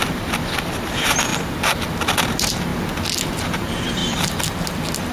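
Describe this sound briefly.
Gray squirrel gnawing and cracking a peanut shell: an irregular run of short crackles and scrapes.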